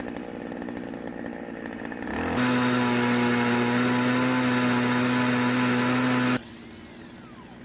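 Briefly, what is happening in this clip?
Gas chainsaw milling a log into lumber.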